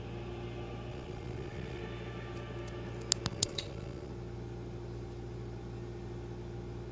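Steady low appliance-like hum, unchanging throughout, with a quick run of about four sharp clicks about three seconds in.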